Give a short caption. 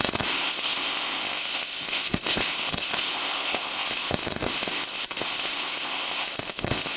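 MIG welding arc running a vertical-down weld to fill a gap in steel.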